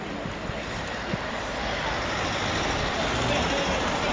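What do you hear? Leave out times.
A steady low engine rumble, like a motor idling, under a general din of people chatting in the background.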